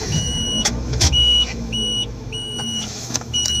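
A car's interior warning chime beeping steadily, about two short beeps a second, over a low hum, with a few sharp clicks in between.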